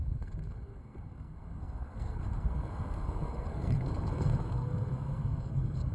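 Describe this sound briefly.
A car passing on the road alongside.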